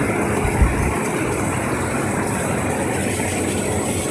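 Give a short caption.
Twist dual-colour dog-treat extruder line running: a steady machinery hum from its electric motors and conveyor.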